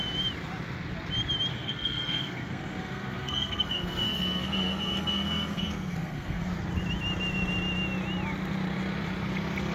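A steady low hum runs under four short runs of high, wavering whistle notes, each lasting about one to two seconds.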